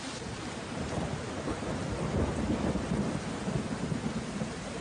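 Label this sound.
rumble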